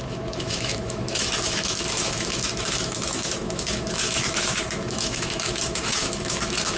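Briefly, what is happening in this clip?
Small plastic zip bags of rhinestones crinkling and rustling as they are picked up and sorted.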